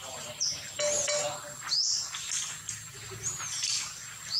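A bird calling repeatedly in short, high, arched chirps about once a second, faint, with a couple of sharp clicks about a second in.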